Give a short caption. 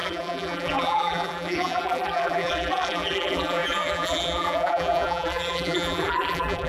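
Spectators talking and calling out in a gymnasium during a live basketball game, over a basketball bouncing on the hardwood floor.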